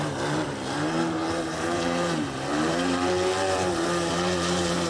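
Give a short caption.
Engine and propeller of a radio-controlled scale Edge 540 aerobatic model plane, the pitch repeatedly rising and dipping as the throttle is worked through manoeuvres.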